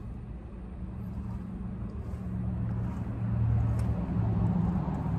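A motor vehicle's engine hum growing louder as it approaches and passes by.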